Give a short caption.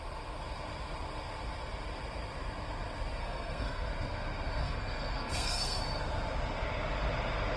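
WAP-4 electric locomotive hauling a passenger train out of a station, its running noise growing steadily louder as it approaches.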